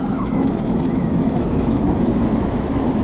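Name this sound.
roller coaster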